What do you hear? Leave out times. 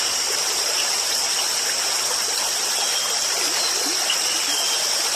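Steady nature ambience: an even rush like running water under a high, unbroken insect drone.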